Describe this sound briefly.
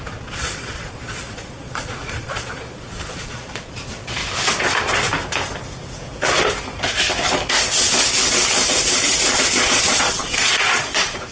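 Hand work at a gel-printing table: two long stretches of fast, rasping rubbing, with shorter rubs, light knocks and handling noise between them.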